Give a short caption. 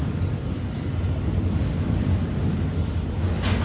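Freight cars of a long BNSF intermodal train rolling past.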